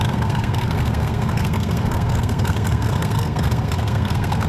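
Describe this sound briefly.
Modified Chevrolet Silverado pickup's engine idling loudly and steadily, with no revving, as the truck rolls slowly forward to stage.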